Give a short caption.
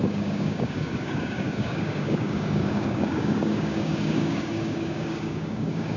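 A steady motor hum, with wind buffeting the microphone.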